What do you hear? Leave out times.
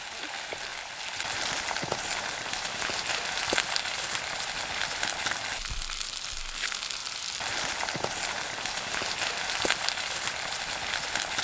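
Food sizzling in a cast iron Dutch oven over a wood campfire: a steady frying hiss dotted with sharp clicks and crackles.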